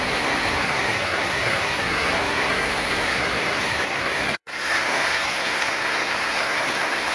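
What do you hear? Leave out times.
Water rushing and splashing down a small rocky cascade close by, a steady, loud white-water rush.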